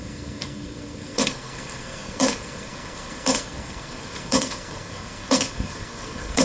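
A clock ticking, one sharp tick about once a second, starting about a second in.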